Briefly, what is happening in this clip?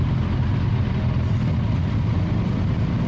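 Vehicle engines running steadily at idle, low-pitched and unchanging.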